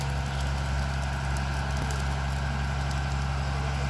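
A truck engine idling steadily: an even low hum with a constant hiss over it.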